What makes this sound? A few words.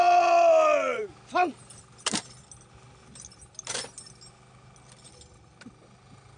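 drill command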